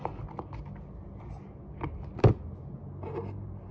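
Wooden chopsticks stirring slime mixture in a plastic cup, scraping and clicking against the cup, with a sharp knock about two and a half seconds in and another near the end.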